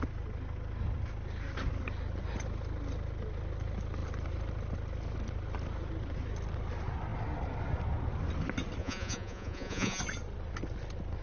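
Rattling and clinking of metal clips and rope being pulled out of a bag, growing busier in the last few seconds, over a steady low rumble.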